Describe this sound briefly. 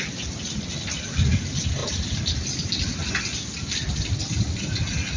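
Steady rain falling, with many close drips and small splashes.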